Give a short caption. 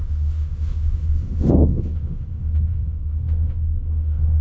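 Steady low rumble of a six-seat Doppelmayr chairlift ride.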